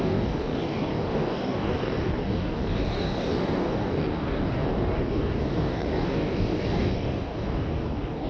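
Ocean surf washing against the rock ledge, with wind buffeting the microphone; a steady, loud wash of noise.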